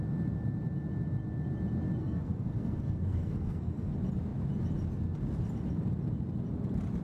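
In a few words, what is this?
jet engine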